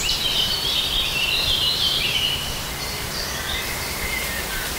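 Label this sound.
bird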